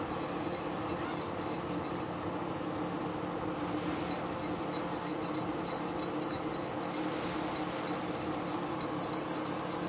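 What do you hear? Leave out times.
A steady mechanical hum like a motor or engine idling.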